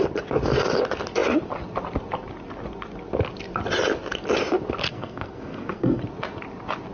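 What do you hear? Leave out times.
Close-up mouth sounds of eating spicy-sauced beef bone marrow.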